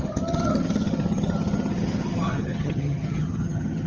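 A steady, rapid low pulsing like a small engine running, with faint voices over it.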